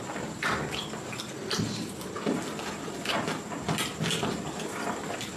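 Fingers mixing and squishing curry-soaked rice on a ceramic plate, with faint scattered taps and wet sounds about once a second.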